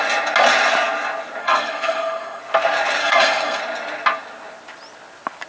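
A village hand pump being worked by its handle: metal clanks about once a second, each one ringing on, then fading out near the end. The pump is dry and gives no water however hard it is worked.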